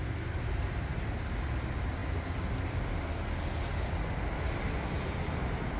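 Steady low rumble of city street ambience, with no single distinct event standing out.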